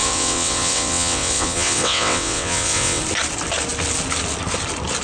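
Cooked rice being mixed and squeezed by a hand in a clear plastic glove in a stainless steel bowl: a steady rustling and squishing, with two sharp clicks about two seconds and three and a half seconds in.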